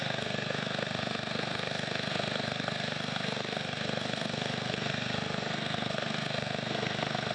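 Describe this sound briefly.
MTD riding mower's small gasoline engine running steadily. It is left running to clear a carburetor the owner believes is gummed up.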